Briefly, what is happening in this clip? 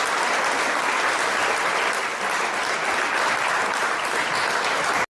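Audience applauding.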